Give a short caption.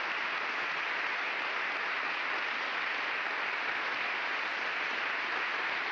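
Sustained applause from a large seated audience, steady and even throughout.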